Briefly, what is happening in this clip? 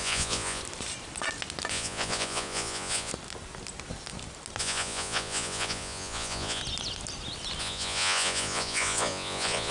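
Wood fire crackling.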